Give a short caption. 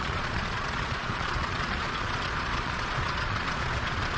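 HO-scale model trains, a string of tank wagons and a KiHa 40 railcar set, running close past: a steady rattling hiss of metal wheels on the track.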